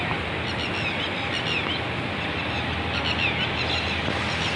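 Red-wattled lapwings calling overhead: short, sharp, high calls in repeated clusters, over a steady low hum.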